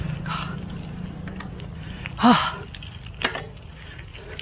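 A cyclist breathing hard while climbing a steep hill, with one loud voiced gasp or grunt falling in pitch about halfway through. Two sharp clicks follow shortly after.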